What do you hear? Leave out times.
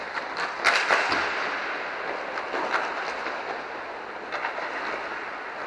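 Inline hockey play in a large, echoing dome: the steady rolling and scraping of skate wheels on the rink floor. Over it come a handful of sharp cracks of sticks striking the puck and the puck hitting the boards.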